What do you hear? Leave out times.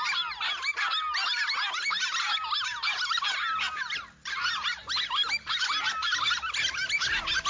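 A pack of dogs barking and yelping over one another in a dense chorus of high-pitched yaps.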